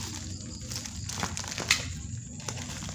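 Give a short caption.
Brown paper and tape wrapping crinkling and tearing as it is pulled off a bicycle chainring and crank, with two sharp clicks.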